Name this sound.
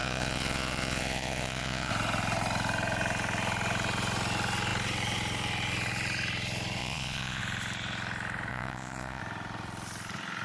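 walking tractor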